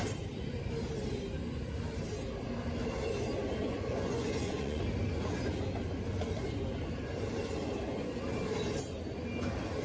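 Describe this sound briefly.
Long freight train rolling past: steady rumble of steel wheels on rail, with scattered clacks over the rail joints and wheels squealing in wavering tones at times.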